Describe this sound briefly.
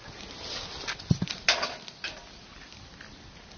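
Cicadas drone steadily on a high note, with scattered clicks and knocks over them.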